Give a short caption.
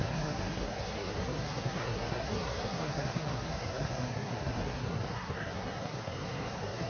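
Steady wash of surf breaking on a beach, an even rushing noise that does not let up.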